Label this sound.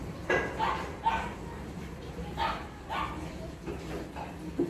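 dog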